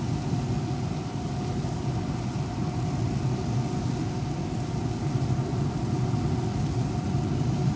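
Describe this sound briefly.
Pellet grill running with a steady fan hum.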